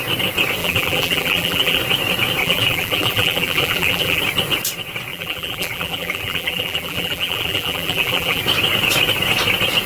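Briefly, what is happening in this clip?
Propane gas burner with five venturi burner tubes, built for a 5-inch gauge live-steam locomotive, running with a steady hiss and roar. It is burning cleanly on propane at 3 to 4 psi, a blue flame with very little yellow: the burner is working.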